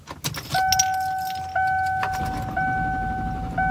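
Car keys jangle, then the car's warning chime sounds, a steady two-note tone repeating about once a second. About halfway through, a low rumble builds up as the engine is cranked, a car that is struggling to start in the cold.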